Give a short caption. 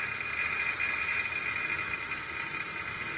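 Angle grinder with an abrasive disc spinning and grinding the face of an engine block casting: a steady high whine with a grinding rasp.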